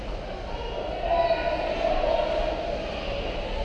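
Ice hockey rink ambience during play: a steady low rumble through the arena with distant shouting voices that swell to their loudest about one and a half seconds in.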